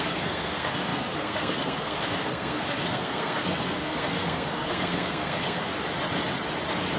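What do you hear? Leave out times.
Wet-wipe packaging line with a high-speed checkweigher running at about 150 packs a minute: conveyor belts and machinery make a steady, even machine noise, with one brief louder clatter late on.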